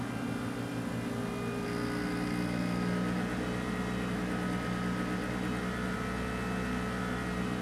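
Steady low hum made of several steady tones, growing a little stronger about one and a half seconds in.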